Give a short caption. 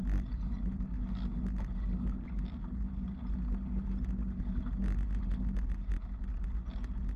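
Continuous riding noise of a bicycle in motion: a steady low rumble with many small rattles and clicks from the bike.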